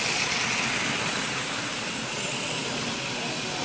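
Tri-ang TT gauge model train running past on its track, a steady whirring of the small electric motor and wheels. It is loudest in the first second or so and eases as the train moves away.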